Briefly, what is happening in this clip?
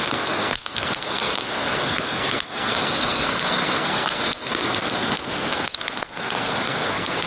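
Hardwood bonfire crackling, with frequent sharp pops at irregular intervals, over the steady rush of a mountain stream. Insects chirp throughout in a high, pulsing trill.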